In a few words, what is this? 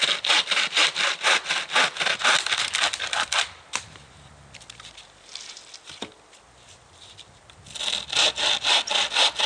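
hand saw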